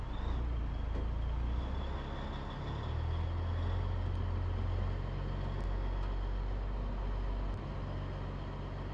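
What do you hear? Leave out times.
The Caterpillar diesel of a 1984 Peterbilt 362 cabover running steadily while it hauls a loaded trailer.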